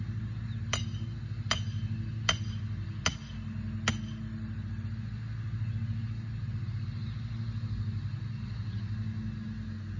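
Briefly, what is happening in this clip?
A steady low engine hum, like a vehicle idling, runs underneath.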